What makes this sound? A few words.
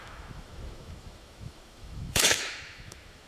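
suppressed pistol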